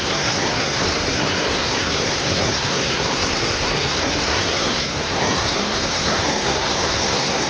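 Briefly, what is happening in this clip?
Waterfall pouring, a steady rush of water noise.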